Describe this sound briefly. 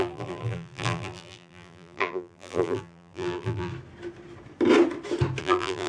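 Scissors cutting through a thin plastic drinks bottle.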